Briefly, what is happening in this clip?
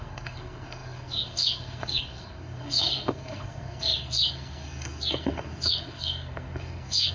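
A small bird chirping over and over.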